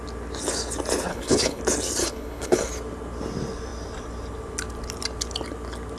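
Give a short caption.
Crispy roast pig's head (lechon) skin crackling and crunching as it is torn off by hand and eaten.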